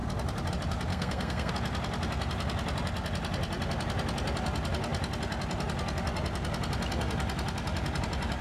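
Two-cylinder John Deere tractor engine working hard under load as it drags a weight-transfer pulling sled, its exhaust coming in a rapid, even beat at a steady, loud level.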